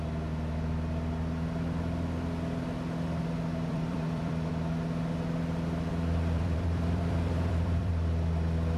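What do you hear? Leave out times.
Piston engine and propeller of a small single-engine aerobatic aircraft running steadily, heard from inside the cockpit with wind noise.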